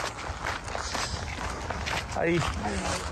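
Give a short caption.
Footsteps on a gravel path at a steady walking pace.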